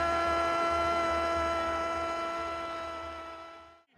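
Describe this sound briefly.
A Spanish-language football commentator's drawn-out goal calls.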